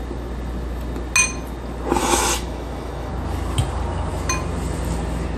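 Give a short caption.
Metal utensil clinking against a ceramic bowl of noodles.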